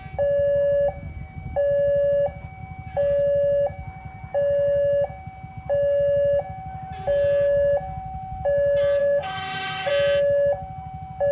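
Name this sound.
crossing alarm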